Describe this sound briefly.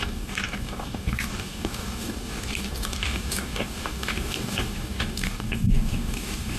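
Close-miked chewing and biting of grilled meat and sausage, with wet mouth clicks throughout.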